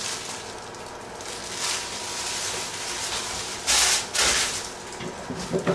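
Thin plastic shopping bags crinkling as they are handled, then two short, loud rustles about four seconds in as the bags are set down on a wooden tabletop, followed by a few faint small clicks.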